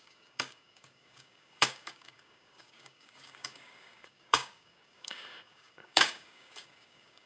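The plastic latches of a Lenovo ThinkPad P50's bottom cover snapping loose one by one as the panel is pried off. About five sharp clicks come at irregular intervals, with faint rubbing of plastic between them.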